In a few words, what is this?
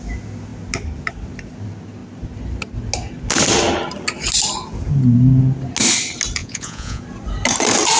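desoldering pump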